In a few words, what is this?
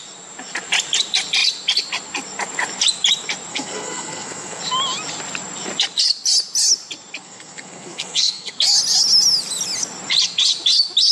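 baby monkey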